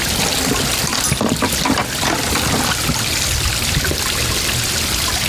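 Running water trickling steadily, as from a garden pond or small stone water feature. A few light knocks and rustles come about one to two seconds in, as a paper chart is handled and laid across the stacked books.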